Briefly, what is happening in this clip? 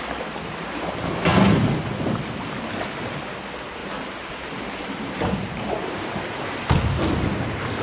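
Fast, high river water rushing around a canoe and a bridge pier, a steady wash of water noise.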